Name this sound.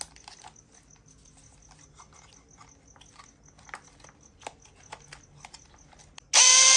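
cordless drill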